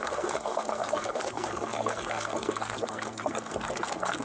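Pool water sloshing and trickling as a dog paddles through it, a steady patter of small splashes and drips.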